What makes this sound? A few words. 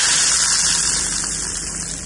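noise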